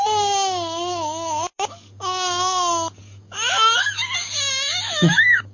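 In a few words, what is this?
baby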